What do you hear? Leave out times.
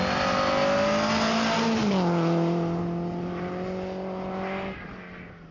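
Renault Clio RS rally car's four-cylinder engine held at high revs as it approaches at speed.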